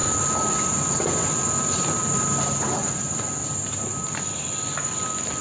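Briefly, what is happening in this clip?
A steady high-pitched whine over quiet room tone, with a few faint knocks and faint distant voices.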